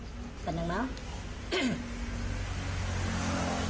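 A person speaking in short fragments, with one short, loud vocal sound falling in pitch just before two seconds in, over a steady low background hum.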